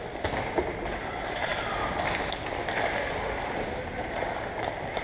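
Hockey skate blades scraping and gliding on the rink ice, with a few sharp clicks of sticks or puck in play.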